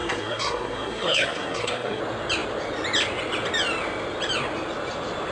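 Rose-ringed parakeet calling: a run of short, sharp calls, each falling in pitch, repeated about every half second to a second.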